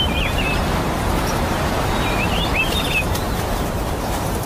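Small birds chirping, a few short high calls at a time, near the start and again about halfway through, over a steady hiss of outdoor ambience.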